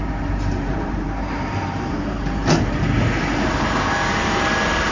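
Kawasaki C151B MRT train heard from inside the carriage as it slows into the station: a steady running rumble with a faint motor whine, and one sharp clunk a little past halfway.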